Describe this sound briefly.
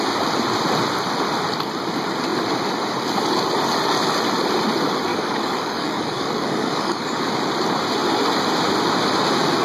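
Ocean surf washing ashore: a steady rushing hiss that swells and eases gently.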